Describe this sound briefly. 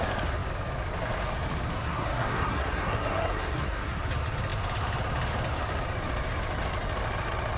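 Steady low rumble of a vehicle travelling along a road, with road and wind noise.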